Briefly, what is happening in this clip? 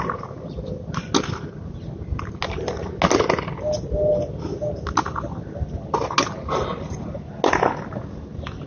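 Tennis balls being struck by a racket and bouncing on a hard court: a series of sharp, irregularly spaced pops.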